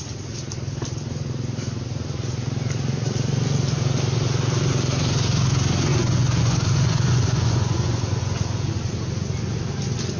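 A motor vehicle's engine passing by: a low hum that grows to its loudest about five and a half seconds in, then fades.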